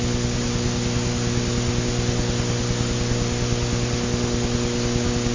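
Steady electrical mains hum with a few higher overtones over a constant hiss, the background noise of an old video recording's audio while the announcer pauses.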